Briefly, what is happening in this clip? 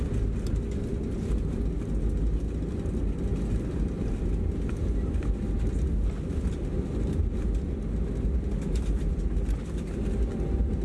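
Cabin noise inside an Airbus A320 on its landing roll.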